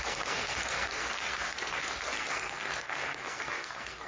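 An audience applauding, many hands clapping together steadily before it begins to die away near the end.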